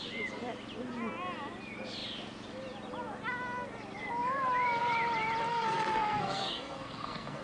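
A baby vocalising in high squeals and coos, with a wavering note early on and one long, slowly falling squeal in the middle.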